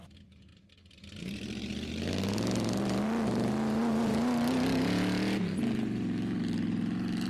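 1987 GMC Sierra Classic's 355 small-block V8 revving hard under full throttle as the truck climbs a grassy hill in two-wheel drive, its pitch wavering as the rear tyres lose traction on slick grass. It builds up about a second in, and about halfway through the harsher edge drops away and the engine holds a steadier high note.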